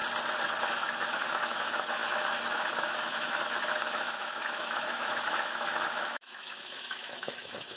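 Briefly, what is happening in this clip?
Hot oil sizzling steadily as food deep-fries in a square pan.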